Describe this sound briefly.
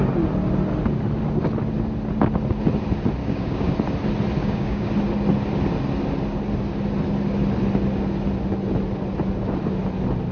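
Chevrolet Corvette C6 Grand Sport's 6.2-litre LS3 V8 pulling at a steady cruise with wind noise, recorded from a camera mounted in the car's trunk.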